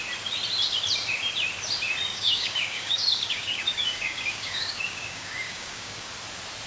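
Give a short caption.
Birds chirping and twittering.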